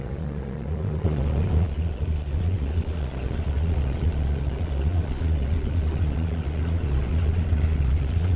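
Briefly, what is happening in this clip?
Passenger ship's engine running on deck, a steady low rumble with a constant hum.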